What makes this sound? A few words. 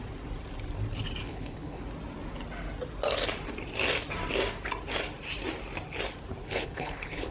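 chewing crisps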